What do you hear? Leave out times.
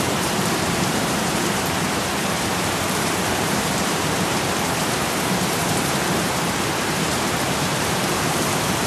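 Steady rain falling on open water, a dense, even hiss of drops on the surface.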